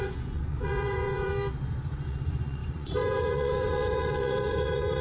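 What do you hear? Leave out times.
Car horns honking in traffic: several separate honks.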